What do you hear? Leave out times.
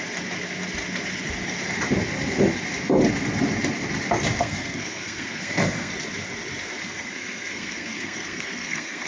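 Rain falling steadily.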